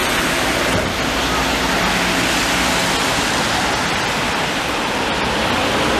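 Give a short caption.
Budapest UV tram pulling away: a steady rushing rumble of wheels and running gear.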